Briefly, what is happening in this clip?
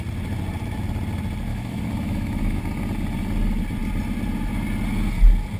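Can-Am ATV's V-twin engine running at low trail speed, a steady low rumble.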